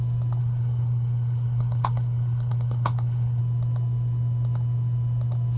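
Scattered light clicks of a computer mouse and keyboard as a list is copied and pasted, two of them a little louder about one and a half and two and a half seconds in, over a steady low hum.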